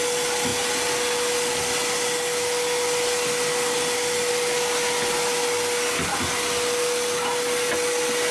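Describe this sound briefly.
Wet/dry shop vacuum running steadily, a loud even roar with a constant whine, its hose nozzle sucking dead bugs up off a tiled floor. A few faint knocks come through now and then.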